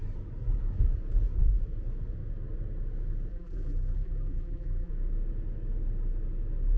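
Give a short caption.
Steady low rumble of a car in motion.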